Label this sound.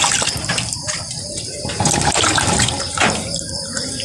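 water splashing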